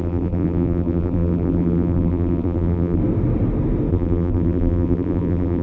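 Steady low rumble of a moving car heard from inside its cabin: engine and tyre noise at cruising speed.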